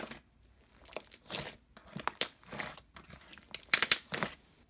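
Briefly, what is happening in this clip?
Hands squishing, poking and stretching white-glue slime packed with foam chunks, giving a run of sticky pops, crackles and tearing sounds.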